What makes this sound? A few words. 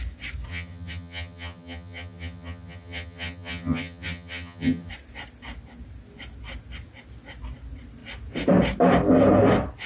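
marker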